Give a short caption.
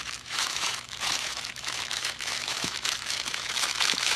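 Thin clear plastic bag crinkling steadily as it is handled and worked off a folding knife.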